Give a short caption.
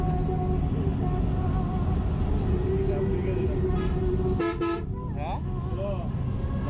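A vehicle engine drones steadily as it drives at speed, with short horn blasts.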